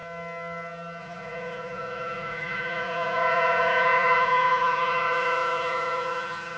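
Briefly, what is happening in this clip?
1962 Federal Signal Model 7T outdoor warning siren sounding a steady tone for a tornado warning.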